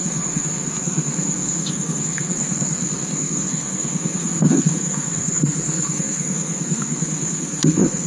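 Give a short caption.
Steady high-pitched drone of insects calling from the marsh vegetation, unbroken throughout, with a few sharp knocks and clicks of gear handled in a plastic kayak.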